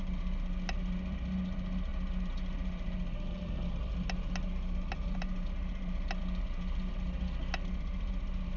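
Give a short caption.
Tractor engine running steadily while hauling a Sittler compost windrow turner through a compost windrow.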